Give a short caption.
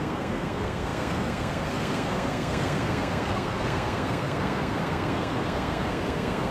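Whitewater rapids rushing, a loud, steady wash of churning water heard from aboard a cataraft running the rapid.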